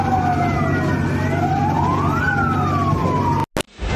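Emergency vehicle siren wailing in a repeating sweep, rising quickly and falling slowly, over the low rumble of street traffic. It cuts off abruptly about three and a half seconds in.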